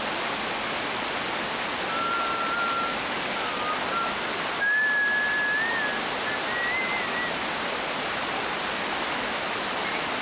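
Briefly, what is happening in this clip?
Steady rush of flowing water from a stream in the gorge.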